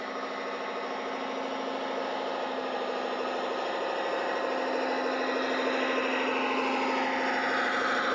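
Radio-controlled model Komatsu HD405 dump truck driving, its drive running with a steady mechanical tone that grows louder as it comes close, loudest near the end as it passes by.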